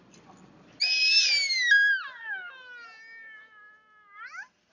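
A toddler's long, high-pitched squeal, starting about a second in, sliding down in pitch and then sweeping sharply up again near the end.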